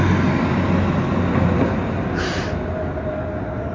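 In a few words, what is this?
truck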